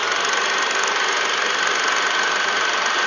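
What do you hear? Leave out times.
A steady mechanical running sound, like a small machine clattering rapidly.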